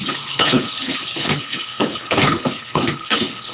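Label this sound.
stirring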